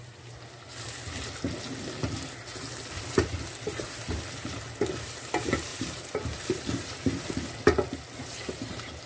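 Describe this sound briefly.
Chopped onions frying and sizzling in oil in a metal pot, stirred with a wooden spoon that knocks and scrapes against the pot again and again.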